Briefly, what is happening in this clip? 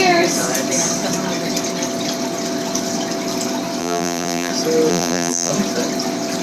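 Steady, loud hum of a hatchery tank's water chiller over the sound of water running through the tank, with a brief sharp tick late on.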